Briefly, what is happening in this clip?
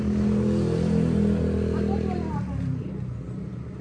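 A motor vehicle's engine running close by with a steady low hum.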